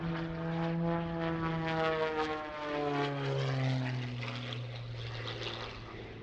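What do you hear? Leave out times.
Single-engine propeller aerobatic monoplane, the MXS-RH, running at high power through its manoeuvres. The engine-and-propeller pitch slides down and back up several times as the plane dives, climbs and passes overhead.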